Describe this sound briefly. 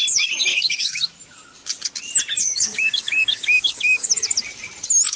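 Brown-chested jungle flycatcher (sikatan rimba dada coklat) singing loudly in fast, dense runs of varied high trills and chirps.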